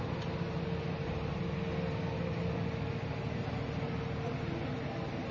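Gas conveyor pizza oven running: a steady whir of its fans with a low rumble and a faint hum that fades out near the end.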